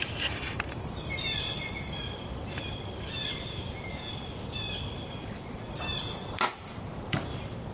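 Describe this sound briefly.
Compound bows being shot, each release a sharp snap.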